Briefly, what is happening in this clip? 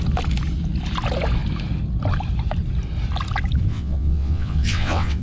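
Boots squelching and sloshing through wet tidal mud and shallow water, a handful of separate wet steps spread over a steady low rumble.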